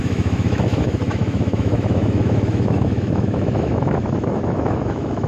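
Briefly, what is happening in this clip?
Motorcycle engine running while riding, with wind buffeting the microphone.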